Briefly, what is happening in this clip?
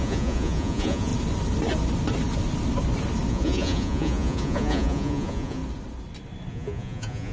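Metal utensils clinking and scraping against a cooking pan over a steady background din.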